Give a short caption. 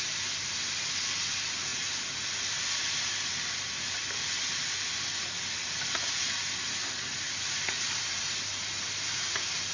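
Steady hiss and low hum of a continuous inkjet printer at work.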